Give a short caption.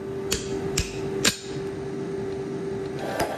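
A forge's fire and blower running, a loud low rumble with a steady hum.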